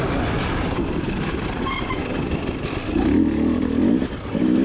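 Off-road dirt bike engine running hard, its revs climbing about three seconds in and again near the end, over a steady rushing noise.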